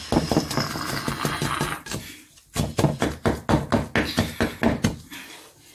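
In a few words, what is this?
wooden spoon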